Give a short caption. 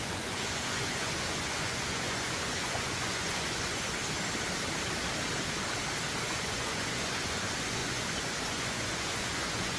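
Steady rushing of a rocky forest stream's running water.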